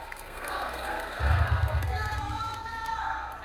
Protest against the government, A noncommissioned officer's death, More than 200,000 people live events, Sony PCM D50 + Soundman OKM II